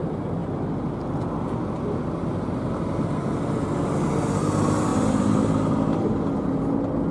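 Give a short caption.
Fire service vehicle engines running at idle and low speed as a fire van with blue lights on pulls slowly away, with no siren.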